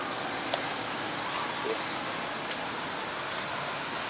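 Steady outdoor city ambience: an even hiss of distant traffic and open air, with a couple of faint clicks.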